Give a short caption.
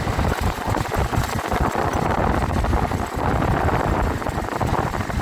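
Motorcycle engines running at riding speed, with wind buffeting the microphone in uneven gusts.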